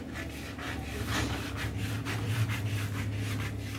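Scissors snipping through a sheet of pattern paper in a steady run of short cuts, about three a second, over a steady low hum.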